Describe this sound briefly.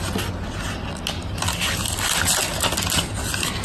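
Hands handling leather wallets and their paper and card packaging.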